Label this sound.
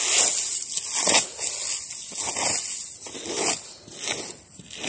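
footsteps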